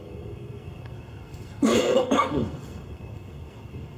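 A man coughing: a short fit of a few coughs about two seconds in, starting sharply.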